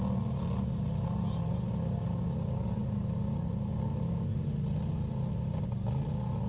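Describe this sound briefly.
Off-road vehicle engine idling steadily, close to the microphone.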